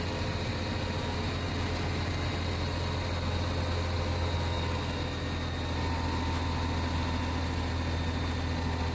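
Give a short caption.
Concrete mixer truck's diesel engine running steadily as the drum turns to discharge concrete down the chute: a loud, even, low drone.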